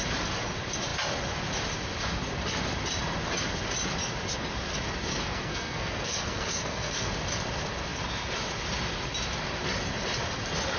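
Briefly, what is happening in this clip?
Freight train of hopper cars rolling past at steady speed: a constant rumble of steel wheels on rail with a running clickety-clack and many sharp clanks as the wheels cross rail joints.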